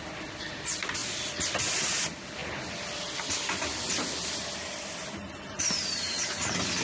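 Semi-automatic kitchen towel roll packing machine running: sharp clicks and clacks from its mechanism, a short hiss about two seconds in, and a high falling squeal near the end.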